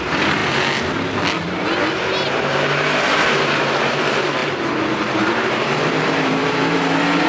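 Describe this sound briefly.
Monster truck engines, supercharged V8s, revving up and down as two trucks race around a dirt track.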